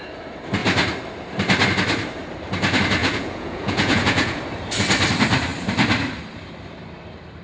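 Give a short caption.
A train horn dies away.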